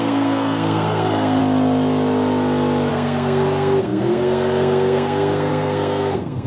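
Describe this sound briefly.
Mega truck engine at full throttle pulling a weight-transfer sled, revs climbing and holding high.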